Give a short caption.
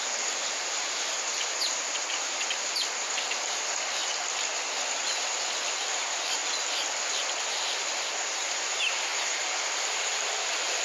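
Outdoor ambience: a constant high insect drone over a steady hiss, with short bird chirps scattered throughout.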